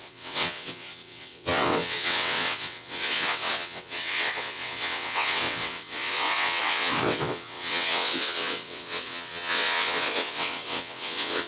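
Plastic bubble wrap crinkling and crackling as it is pulled apart and crumpled by hand to unwrap an object. A few light rustles come first, then steady, loud crinkling starts about one and a half seconds in.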